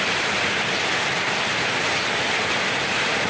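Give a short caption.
Steady rain falling, an even hiss that holds at one level without breaks.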